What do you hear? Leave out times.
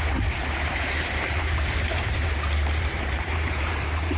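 Small waves washing and lapping against shoreline rocks, under a steady low rumble of wind on the microphone, with a few faint clicks.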